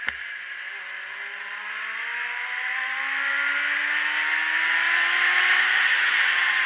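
Onboard sound of a sport motorcycle at speed on a race track: heavy wind rush over the engine, whose note climbs steadily as the bike accelerates and then eases off slightly near the end. A single sharp click comes just under half a second in.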